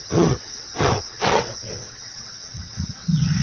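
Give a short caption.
Gorilla calls.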